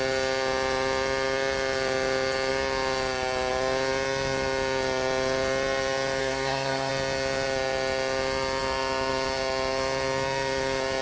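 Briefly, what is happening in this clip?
Chainsaw running steadily under load as it rips lengthwise through a large timber in a freehand milling cut, its engine note dipping slightly a few times.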